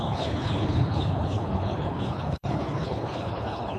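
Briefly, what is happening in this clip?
A bird calling over steady outdoor background noise: a rapid run of short, repeated, downward-sliding chirps.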